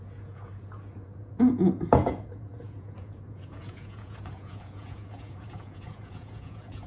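A utensil stirring a thickening flan custard in a metal saucepan: light scraping and clinking against the pan, with a louder knock and clatter about one and a half seconds in.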